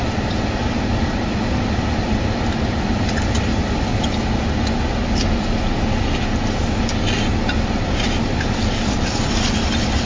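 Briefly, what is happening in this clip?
Steady low hum of a car's engine idling, heard inside the cabin, with scattered light clicks and crunches of eating from a plastic salad container.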